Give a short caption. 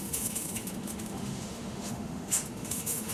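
The light steel safety chain of a PTO shaft guard jangling and clinking as it is handled and clipped to an anchor point.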